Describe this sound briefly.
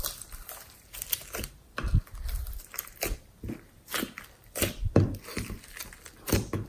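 Hands kneading and stretching sticky slime loaded with glitter and beads in a glass dish: wet, sticky clicks and crackles as it is pressed and pulled apart, irregular and close together.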